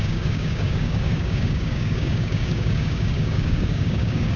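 Lockheed PV-2 Harpoon's twin Pratt & Whitney R-2800 radial engines running at idle on the ground, a loud, steady, deep rumble.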